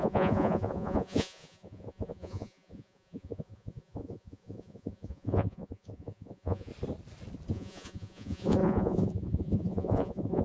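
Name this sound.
wind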